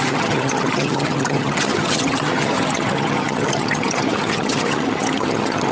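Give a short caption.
A small boat's motor running steadily with a low hum, under the lapping of water against the hull. Short sharp slaps of small waves hit the hull now and then.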